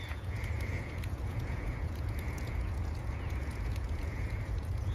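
Light rain pattering on dry fallen leaves over a low rumble, with a bird calling over and over in the distance.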